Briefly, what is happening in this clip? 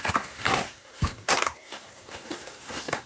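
A Labrador retriever biting and chewing bubble wrap held out by hand: plastic crinkling, with irregular sharp pops of bursting bubbles.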